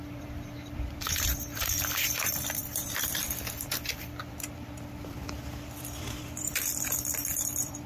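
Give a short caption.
Small toy bell ball jingling and rattling inside a cardboard accordion cat scratcher as a cat bats at it. It comes in two bursts.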